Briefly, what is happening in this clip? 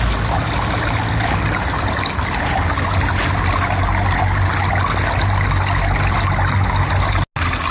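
Water trickling along a narrow concrete channel, a steady running-water sound with a low rumble underneath.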